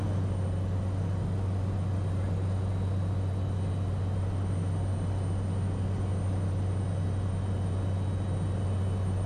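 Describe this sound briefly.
Cessna 208 Grand Caravan's turboprop engine and propeller heard from inside the cockpit in flight: a loud, steady, deep drone.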